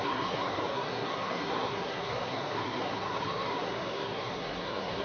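Steady mechanical rush of noise with a faint high tone running through it, even in level throughout.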